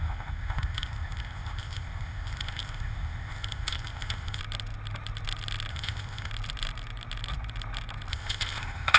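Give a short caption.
1992 Ford F-150 Flareside's V8 engine running low and steady as the 4x4 truck crawls over rough trail, heard from outside the cab.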